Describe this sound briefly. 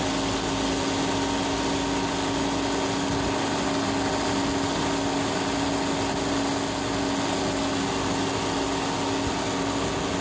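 Bandit self-propelled stump grinder running under load, its cutter wheel grinding into a log.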